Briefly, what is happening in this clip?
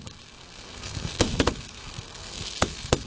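Aerial fireworks bursting overhead in a rapid, irregular series of sharp bangs, with a high fizzing hiss between them.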